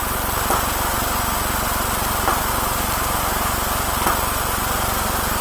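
Steady electrical hum and hiss from the recording, with a few faint short ticks every couple of seconds.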